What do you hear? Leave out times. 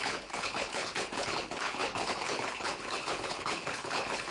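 Ice rattling and knocking inside a stainless-steel cocktail shaker tin being shaken hard, a fast, even rattle of a large ice cube and cracked ice against the metal.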